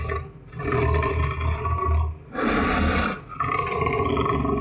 Sound effects > Animals
Recorded myself growling through a paper tube whilst said paper tube was on a empty glass of water. Imitating lions until I pitched it down to sound more monstrous.